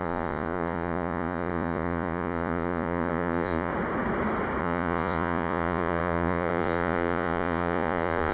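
Jet rumble from a Rockwell B-1B Lancer's four General Electric F101 turbofans as the bomber moves along the runway. The steady rumble grows slowly louder as it comes closer.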